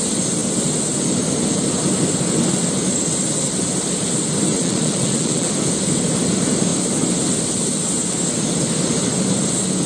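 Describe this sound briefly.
Airbus H145 police helicopter running on the ground with its rotors turning: the steady high whine of its twin turboshaft engines over the rushing noise of the rotor.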